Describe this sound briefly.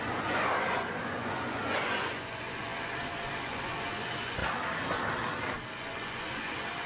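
Vacuum cleaners running.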